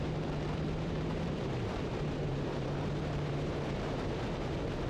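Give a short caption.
Kawasaki Ninja 1000's inline-four engine holding a steady cruising note at road speed, with wind rushing over the microphone.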